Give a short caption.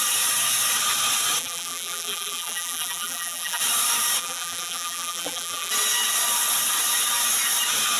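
Sawmill band saw running steadily while its blade rips small sengon (albizia) logs into boards: a continuous hissing cut with a high whine.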